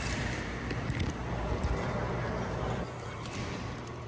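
Handling noise from a phone held against a fleece coat: rumbling and rubbing with a few sharp knocks between one and two seconds in, over a steady low hum. The rumble drops off about three seconds in.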